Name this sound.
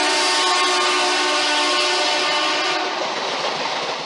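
train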